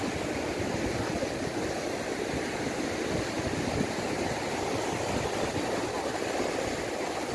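Steady rush of sea surf breaking against a rocky shore.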